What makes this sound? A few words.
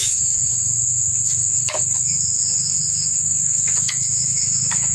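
engine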